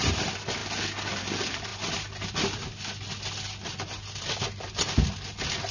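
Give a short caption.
Plastic packaging crinkling and rustling as a wrapped food parcel is opened by hand.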